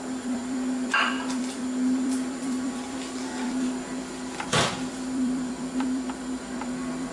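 Steady low hum with two sharp clinks, about a second in and a louder one about four and a half seconds in: a metal inoculation loop tapping glassware as it is loaded with yeasty beer and brought to an agar plate.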